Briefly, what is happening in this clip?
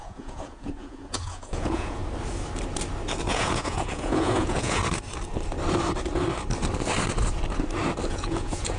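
Close-up biting and chewing of soft chunks of freezer frost ice.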